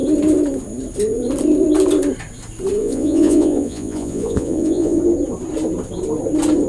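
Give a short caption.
Several caged fancy pigeons cooing, one low coo after another, overlapping with no break.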